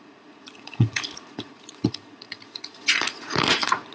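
Hands handling a picture book and turning a paper page: a few light knocks and clicks, then louder rustling and crinkling of the page near the end.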